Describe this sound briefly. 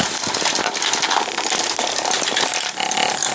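Dense, continuous rattling and clicking of many small battery-powered toys running together on a plastic track.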